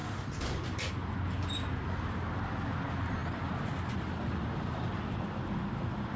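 Wind buffeting a phone's microphone, a loud steady rumble mixed with road traffic noise. Two sharp clicks come about half a second in.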